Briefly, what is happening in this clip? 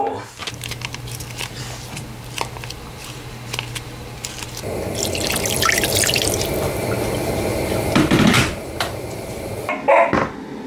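Kitchen food-prep sounds: a plastic food package handled and cut open with kitchen scissors, water running at the sink, and a low steady hum under much of it.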